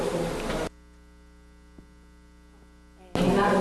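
Steady electrical mains hum on the audio line. A hiss in the first second cuts off suddenly, leaving only the low hum with one faint click midway, and the hiss returns shortly before the end.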